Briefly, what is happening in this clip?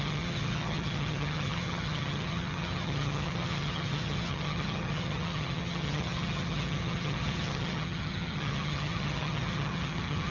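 Steam cleaner (hot-water pressure washer) running steadily while spraying through a 25-degree nozzle: a low machine hum under a loud hiss of spray. The hiss cuts out briefly several times.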